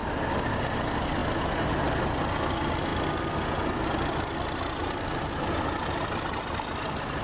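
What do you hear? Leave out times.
Class 37 diesel locomotive with its English Electric V12 engine running as it draws its train of coaches past.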